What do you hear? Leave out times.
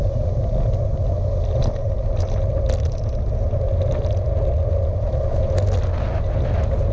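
Wind buffeting the microphone of a bike-mounted camera while a bicycle rides along a tarmac lane. The result is a loud, steady rumble, with tyre noise from the road surface and scattered clicks and rattles.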